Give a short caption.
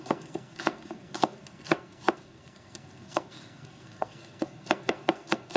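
Knife chopping food on a cutting board.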